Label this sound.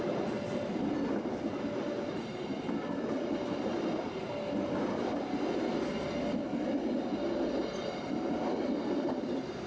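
train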